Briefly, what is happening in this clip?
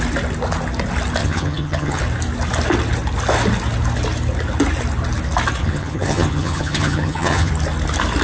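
Pool water splashing and sloshing as a person exercises in it, moving hand weights through the water.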